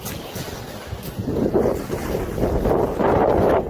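Wind buffeting the microphone over small waves washing onto a seaweed-covered shingle shore, the noise growing louder from about halfway through.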